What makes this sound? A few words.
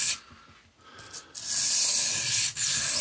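knife sharpening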